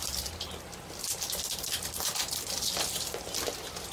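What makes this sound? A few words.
packaging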